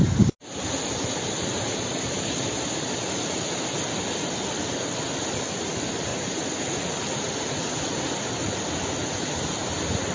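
Wind buffeting the microphone for the first moment, then after a brief cut the steady, even rushing of a mountain stream.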